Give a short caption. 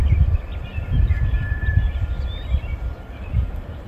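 Outdoor ambience of wind gusting on the microphone, with small birds chirping and giving short trills.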